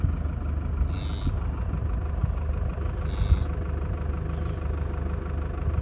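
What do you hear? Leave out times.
Safari vehicle's engine running with a steady low hum and rumble.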